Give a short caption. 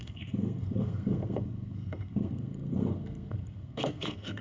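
Eating close to the microphone: chewing and crunching of fried pork lumpia.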